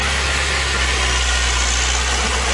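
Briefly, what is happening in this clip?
Heavy diesel construction machinery running steadily with a deep engine drone.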